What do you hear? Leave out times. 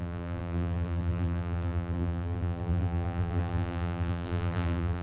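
Typhoon wind buffeting a moving car, heard inside the cabin, over a steady low rumble of road and engine noise.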